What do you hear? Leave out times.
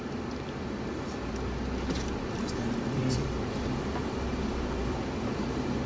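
Car driving slowly over a rough dirt track, heard from inside the cabin: a steady low engine and road rumble with a few light clicks.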